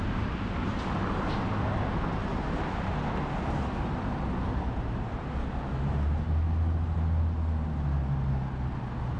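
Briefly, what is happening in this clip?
City street traffic: vehicle engines running.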